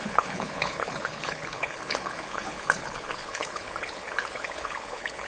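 Hot oil sizzling in a wok around batter-coated potato slices deep-frying, with a steady scatter of small crackling pops. The slices are golden brown, near the end of frying.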